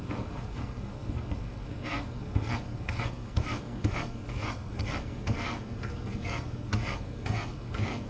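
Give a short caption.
Kitchen knife slicing a cucumber on a cutting board.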